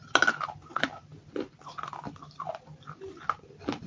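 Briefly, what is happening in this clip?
Crunching and chewing of dry clay chunks: many sharp, irregular crunches as the pieces are bitten and ground between the teeth.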